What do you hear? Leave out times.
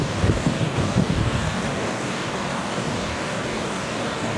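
Waterfall's steady rush of falling water.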